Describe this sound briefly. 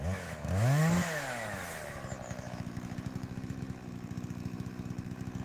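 Two-stroke chainsaw felling a pine tree.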